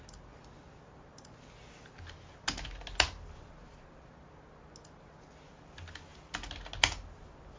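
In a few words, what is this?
computer keyboard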